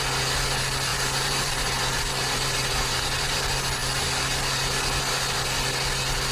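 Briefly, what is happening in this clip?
Turbocharged Toyota Avanza engine running at a steady cruise, its drone mixed with tyre and wind noise, holding one pitch and level with no revving.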